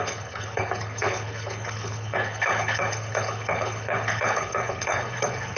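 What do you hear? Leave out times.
A small dog licking and nosing the last scraps of rice off a ceramic plate on a tile floor.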